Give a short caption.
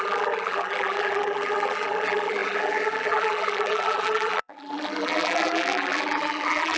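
Racing motorcycle engine running at high revs, holding a nearly steady pitch that sags slightly.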